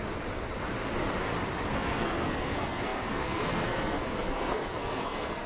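Sea surf: waves washing and breaking as a steady rushing noise that swells a little about a second in and eases slightly near the end.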